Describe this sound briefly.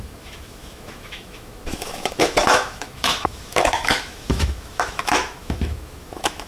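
Cookies being dropped into a clear plastic food storage container and its plastic lid put on: a couple of single clicks.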